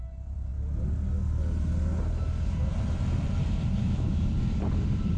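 TVS Jupiter scooter's single-cylinder engine running under way, with heavy wind noise on the microphone. The sound drops out abruptly at the start and builds back up within the first second.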